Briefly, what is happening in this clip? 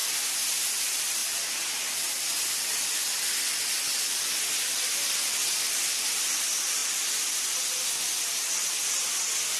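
High-pressure water spray from a car-wash pressure-washer hose, a steady hiss that runs on without a break as the jet strikes the animal and the wet floor.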